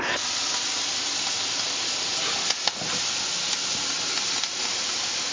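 A steady, even hiss with a few faint clicks. It starts abruptly just after the start and cuts off suddenly near the end.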